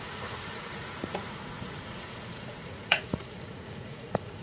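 Handvo batter sizzling as it is poured into hot oil tempered with mustard, cumin and sesame seeds: a steady frying hiss. A few sharp clicks come from about three seconds in, as the batter is spread in the pan with a spoon.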